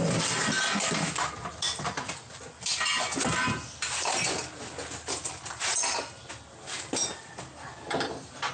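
Metal tools and engine parts clinking and knocking at irregular moments, the sound of hand work on a car engine being taken apart for an overhaul.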